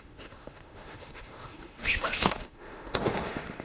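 Nylon strap and bag fabric rasping twice, in short zip-like pulls about halfway and again shortly after, as a soft motorcycle saddle bag's strap is loosened and threaded out of its buckle.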